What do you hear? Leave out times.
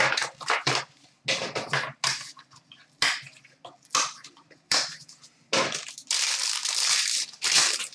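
A trading-card hobby box and its pack wrapping handled and torn open by hand. There are many sharp cardboard and plastic snaps and crinkles.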